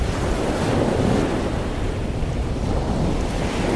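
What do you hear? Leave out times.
Sea surf washing against rocks, with wind blowing: a steady, even rush of noise.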